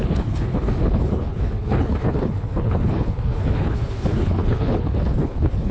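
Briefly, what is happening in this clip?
Wind buffeting the microphone on a fishing boat at sea, over a faint steady hum from the boat and the wash of seawater.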